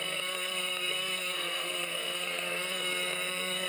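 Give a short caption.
RC car's motor, heard from on board, revving up and down, its pitch rising and falling with speed over tyre and road noise.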